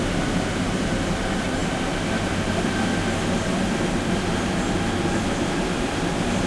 Un recorrido en la linea 9 del metro de CDMX, Mexico.
Abril 2022.
Grabado con FEL's 2x EM272 omni mics.
cdmx, field-recording, mexico